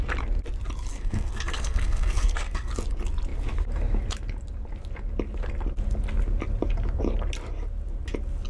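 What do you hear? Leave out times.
Two people biting into and chewing fried chicken sandwiches and chicken nuggets close to the microphone, with frequent short crunches, over a steady low hum.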